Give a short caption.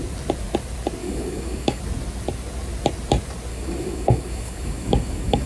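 Apple Pencil's plastic tip tapping and stroking on an iPad's glass screen.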